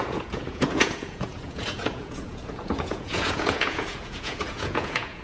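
Paper rustling and crinkling as a sheet of paper is tucked into a pocket and the pages of a handmade paper journal are turned, with small taps and rubs. It comes in short bursts, the busiest about half a second in and again about three and a half seconds in.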